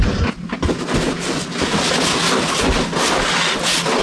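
Cardboard box being drawn up out of a larger cardboard shipping box: cardboard scraping and rubbing on cardboard, with a thump just after the start.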